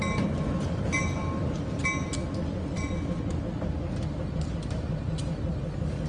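Diesel locomotives rumbling past at low speed on adjacent tracks. A warning bell dings about once a second and stops about two and a half seconds in. A few sharp metallic clanks follow near the end.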